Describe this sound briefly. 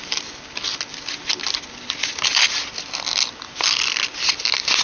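Sheet of origami paper rustling and crinkling in irregular short crackles as fingers fold it and tuck a flap into a pocket.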